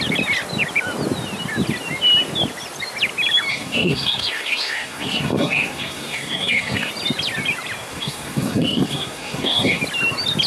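Birds chirping and twittering in a busy chorus of short, high notes that never pause, with brief low sounds now and then underneath.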